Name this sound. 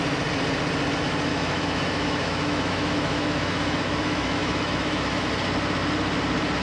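truck engine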